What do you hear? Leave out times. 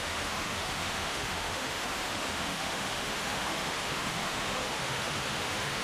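Waterfall pouring over rock, with water running across shallow rock ledges: a steady, unbroken rush of water.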